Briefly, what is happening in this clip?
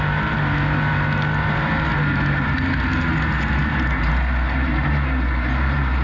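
Dirt-track race vehicle's engine running steadily at racing speed, heard onboard, with only small rises and dips in pitch as it goes around the oval.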